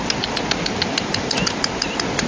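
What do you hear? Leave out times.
Baby monkeys sucking milk from a feeding bottle.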